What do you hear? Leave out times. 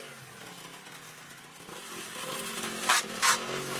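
Petrol brush cutter's small engine running under load as its line head cuts weeds and grass, the revs rising and falling.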